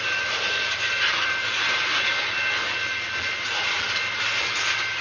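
Freight train cars, boxcars then tank cars, rolling past at steady speed: a continuous rumble of wheels on rail, with a thin steady high tone over it.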